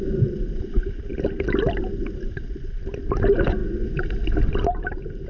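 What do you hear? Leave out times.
Muffled underwater sound through a submerged camera.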